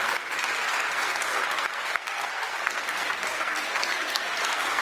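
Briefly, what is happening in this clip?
Audience applauding: a dense, steady crackle of many hands clapping, dipping briefly a few times.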